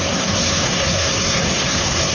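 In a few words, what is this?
frying food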